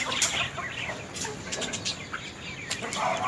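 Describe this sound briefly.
White Leghorn chickens clucking with short, scattered calls while they feed, with sharp taps of their beaks pecking on concrete.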